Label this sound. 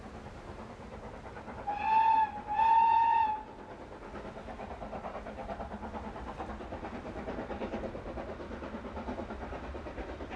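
steam train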